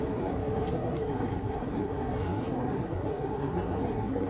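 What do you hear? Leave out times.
Electric locomotive running steadily at speed, heard from inside its cab: a constant hum from the traction equipment over the rumble of the wheels on the rails, with occasional clicks from the track.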